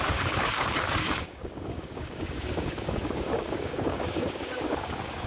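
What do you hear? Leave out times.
Cabin noise inside a moving bus: steady engine and road rumble.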